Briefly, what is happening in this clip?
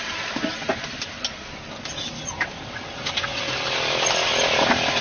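Hand-work noises on metal parts: scattered clicks, knocks and scrapes.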